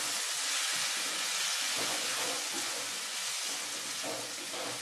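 Potato, onion and tomato frying in oil in a kadhai, a steady sizzling hiss, while a wooden spatula stirs and scrapes through them to mix in the spice powders.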